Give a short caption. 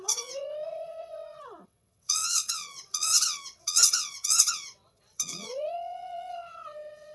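A dog chewing a rubber squeaky ball, giving several bursts of quick, high squeaks.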